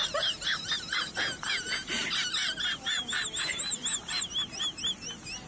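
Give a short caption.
High-pitched bird-like chirping.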